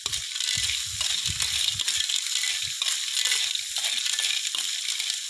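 Stir-fry sizzling in a wok over a wood fire, a steady hiss, with the metal spatula scraping and clinking against the pan as it is stirred.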